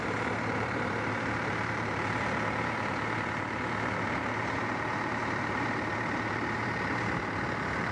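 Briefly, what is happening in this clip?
Heavy diesel engine running steadily with a constant low hum, most likely the workboat pushing the crane pontoon along the river.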